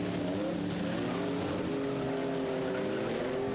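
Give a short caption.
Several demolition-derby minivan and SUV engines revving hard, their pitch climbing and dropping again and again as the vehicles back up and charge.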